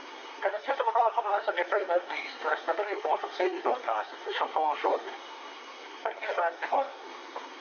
W Bank Rd, Belfast, UK - Stenaline Ferry – Belfast to Cairnryan – Pandemic Intercom
Recorded with a Sound Devices MixPre-3 and a pair of DPA 4060s.
12 June, ~11:00